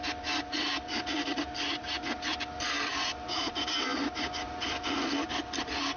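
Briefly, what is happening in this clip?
Turning tool cutting a spinning wooden spindle on a wood lathe: uneven, rapid scraping as the edge shaves the wood, over the steady hum of the lathe.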